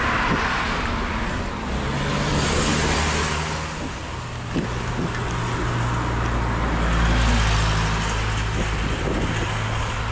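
Wind rushing over the microphone of a moving bicycle, with a passing car's engine swelling in, loudest about two-thirds of the way through, then fading.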